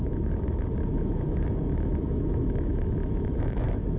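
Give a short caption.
Wind rushing over the microphone of a camera on a bicycle being ridden, a loud, steady rumble with a few brief clicks.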